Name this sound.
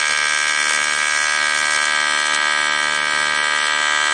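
welder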